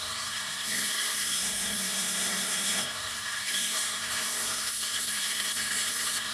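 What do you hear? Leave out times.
Dremel rotary tool with a disc grinding into the plastic buffer beam of a model wagon. It makes a high whine that dips in pitch and recovers each time the disc bites under load, with spells of hissing cutting noise.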